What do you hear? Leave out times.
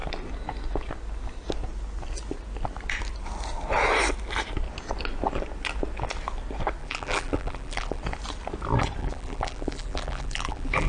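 A person biting into and chewing matcha mille crêpe cake, a steady run of small mouth clicks and smacks.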